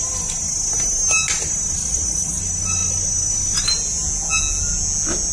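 Steady high-pitched chirring of crickets in the background, with a sharp click right at the start, a louder one about one and a half seconds in, and a few faint ticks later.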